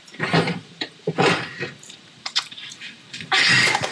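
A girl laughing in a few short, breathy bursts, the last and loudest near the end.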